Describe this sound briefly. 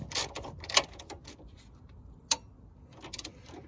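Scattered small clicks, clinks and knocks of gloved hands fitting cable and hose clips and a connector on a car's front suspension strut.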